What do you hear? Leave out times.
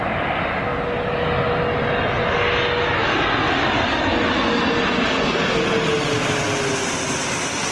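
Jet engine noise from landing aircraft.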